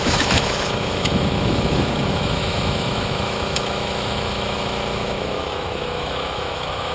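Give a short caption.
Small electric motor of an RC Easystar foam plane running at a steady pitch.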